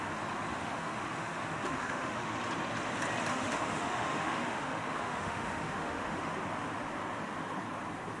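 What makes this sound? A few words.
diesel train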